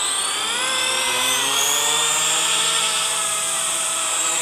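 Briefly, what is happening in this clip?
Microheli S300C micro RC helicopter, with a three-blade main rotor and an AliExpress 2627 brushless motor, spooling up from standstill.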